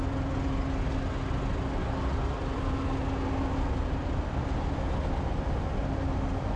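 Steady machine hum over a low rumble, holding one pitch without change.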